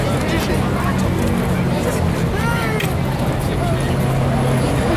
Horse Guards Parade and Whitehall
Walking from Horse Guards Road across Horse Guards Parade, through Horse Guards (the archway) and onto Whitehall, then standing between two mounted cavalry troopers of The Queen's Life Guard. Recorded on a Zoom H2n.